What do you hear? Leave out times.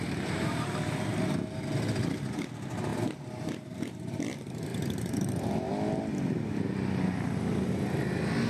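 A stream of motorcycles riding past one after another, engines running and revving, their pitch rising and falling as each goes by.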